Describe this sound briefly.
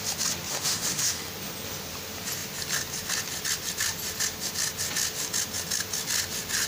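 A block of chocolate grated on a handheld metal grater: faint, quick, repeated rasping strokes.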